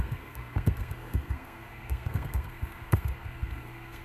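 Computer keyboard keys being typed in short, irregular strokes over a steady low hum.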